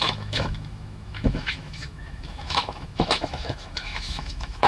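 A few scattered light clicks and taps, with one sharper click near the end: handling noise from working glue onto a loudspeaker cone's surround against its plastic frame.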